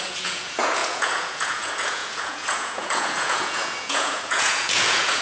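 Table tennis balls clicking off bats and tables from several matches being played at once, in an irregular patter of sharp pocks, with one louder hit about four and a half seconds in.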